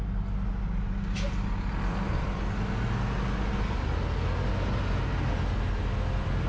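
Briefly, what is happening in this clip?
Side-loader garbage truck's diesel engine running under way, heard inside the cab, its note rising and falling as it pulls and changes speed.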